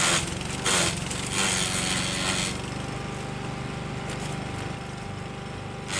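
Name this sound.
lawn mower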